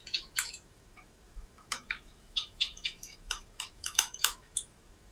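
Precision screwdriver working the tiny pentalobe screws at the bottom edge of an iPhone 7: faint, irregular metallic clicks and ticks, a few in the first second and a denser run from about two seconds in.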